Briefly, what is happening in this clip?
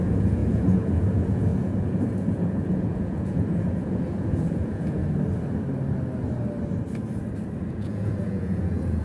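A BKM 60102 tram heard from inside, rumbling along the track with a low motor hum.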